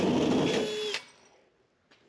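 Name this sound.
drill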